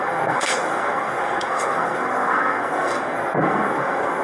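Fireworks heard from a distance: a faint pop about half a second in, then one sharp boom about three and a half seconds in that dies away over a fraction of a second, over a steady background hiss.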